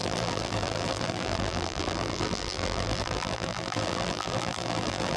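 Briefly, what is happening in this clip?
Small screwdriver driving screws into a plastic Bluetooth speaker case.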